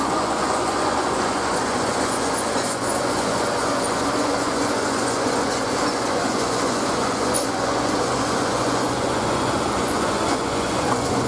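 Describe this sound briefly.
Small crawler bulldozer's diesel engine running steadily under load as it pushes and spreads dirt.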